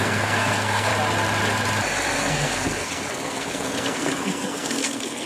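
Tractor engine running steadily with a low hum while it drives a rear-mounted rotary tiller through soil. About two seconds in, the sound switches abruptly to a quieter, higher-pitched engine hum from a JCB Fastrac driving across a wet yard.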